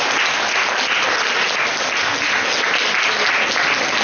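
Audience applauding: many people clapping steadily in a hall.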